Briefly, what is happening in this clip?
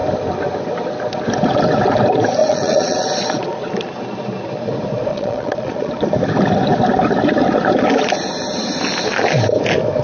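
Underwater breathing sounds of a diver.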